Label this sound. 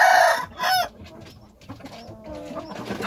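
rooster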